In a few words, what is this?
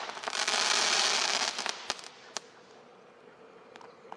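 firework cake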